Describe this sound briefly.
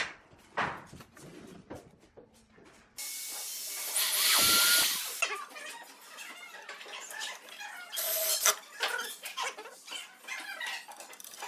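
Woodworking shop sounds: a few sharp knocks on wood.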